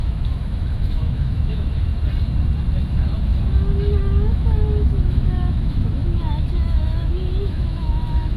in the Park, Bird calls, Foreign care workers are humming